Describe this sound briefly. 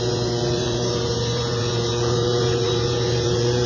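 Steady electrical mains hum made of several constant tones.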